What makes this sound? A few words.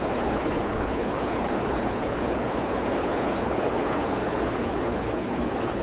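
ship engine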